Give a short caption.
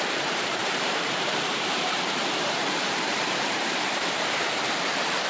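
Loud, steady rush of a stream cascading over smooth rock slabs.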